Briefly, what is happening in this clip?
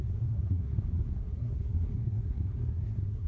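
Steady low rumble of a cruise ship's engines as the ship moves slowly in harbour, heard from inside behind glass.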